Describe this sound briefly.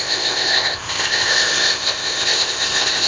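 Wood lathe spinning a reddish hardwood blank while a hand-held turning chisel cuts it: a continuous rasping hiss of the cut over the low hum of the lathe motor.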